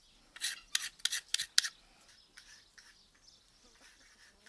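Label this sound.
taps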